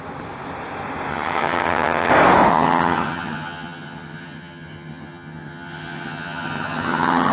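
Two road vehicles passing close by one after the other, each a rush of tyre and engine noise that swells and fades: the first loudest about two and a half seconds in, the second near the end.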